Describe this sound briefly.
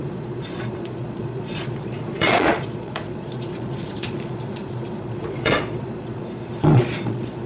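French billhook chopping chicken on a cutting board: about twenty sharp knocks at irregular intervals as the blade strikes through onto the board, with a faint steady hum underneath.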